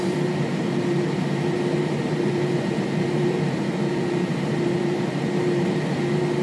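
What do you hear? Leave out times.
Steady cabin noise inside an Airbus A320-232 on the ground before takeoff: its IAE V2500 engines idling and the air conditioning running, a constant hum with a few steady tones.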